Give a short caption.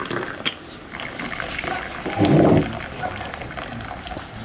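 Tea pouring from a teapot into a glass tea glass, with a slowly rising note.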